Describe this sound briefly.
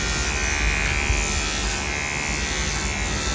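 Cordless electric pet clipper buzzing steadily as it shaves a dog's belly fur, clipping the surgical site for a spay.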